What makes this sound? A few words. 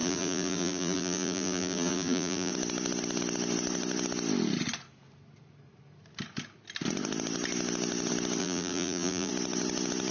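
brush cutter engine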